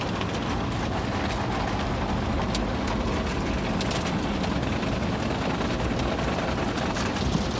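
Automatic car wash heard from inside the car's cabin: a steady rumble of water spray and the wash machinery as cloth brushes sweep over the car, with a few faint taps about three and four seconds in.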